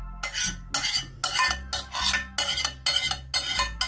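A utensil scraping and knocking against a glass baking dish in repeated short strokes, a couple a second, starting about half a second in, as béchamel sauce is spread over broccoli.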